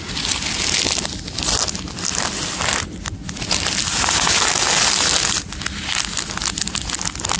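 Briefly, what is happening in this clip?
Clear plastic film wrap on a boxed Apple Watch crinkling and tearing, played backwards. The rustling and ripping comes in uneven bursts.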